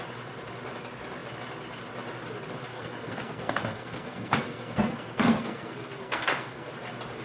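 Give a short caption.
Pizza dough sheeter's motor and rollers running with a steady mechanical drone while dough is worked into crusts.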